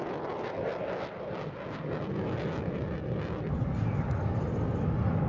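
Jet aircraft flying over, a steady engine rush, with a run of sharp crackles from about a half to three and a half seconds in.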